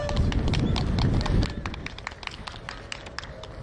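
Scattered applause from a small gallery of spectators: individual, uneven claps that thin out over the last second or two.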